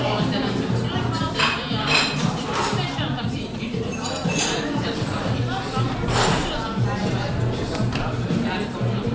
Charles-Eames-Straße, Weil am Rhein, Deutschland - Im Café des Depot
Innenaufnahme Café am Feuerwehhaus / Vitra / Weil am Rhein
Weil am Rhein, Germany, 5 May, 13:13